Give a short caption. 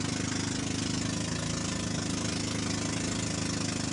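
Engine of a motorized outrigger boat (bangka) running steadily under way: a constant, even drone with a hiss of wind and water over it.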